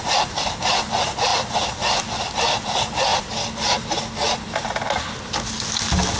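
Hand saw cutting through a dry beech branch, in even back-and-forth strokes about three a second, with a short thud near the end.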